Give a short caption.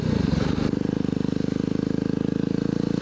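A 2010 Yamaha WR250R's single-cylinder four-stroke engine, breathing through an FMF Q4 full exhaust, runs at a steady speed.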